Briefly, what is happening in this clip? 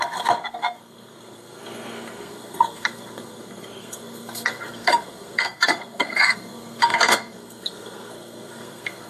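Glass tumblers and dishes clinking and knocking against each other and the dishwasher's wire rack as they are handled.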